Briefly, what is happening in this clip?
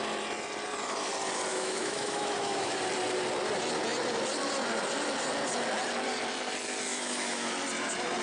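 A pack of E-Mod (modified) race cars running at speed on an asphalt oval, their engines rising and falling in pitch as they pass through the corners and down the straight.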